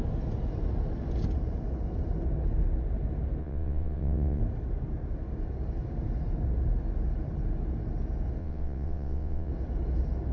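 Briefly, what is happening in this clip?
Steady low rumble of tyre and engine noise heard from inside a car's cabin while driving at road speed.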